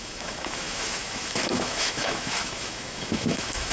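A few faint, scattered clicks and knocks of hard objects being handled, as radio units and parts are moved about in the box.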